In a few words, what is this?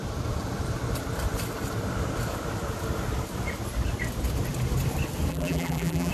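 waterfowl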